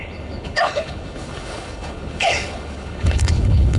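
Two short whimpering cries from a woman, about a second and a half apart. Near the end a campfire crackles over a low rumble.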